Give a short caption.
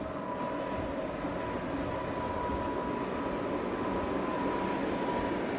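Freight train of tank wagons hauled by a Renfe class 251 electric locomotive running along the mountain line: a steady rumble of wheels and wagons.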